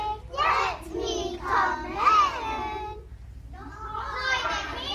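Young children's voices, delivered in short phrases, with a brief lull about three seconds in.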